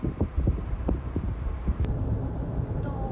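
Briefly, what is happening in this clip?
Car running on a highway with a steady low road rumble.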